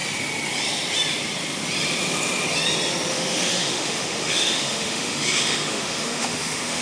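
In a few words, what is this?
vehicle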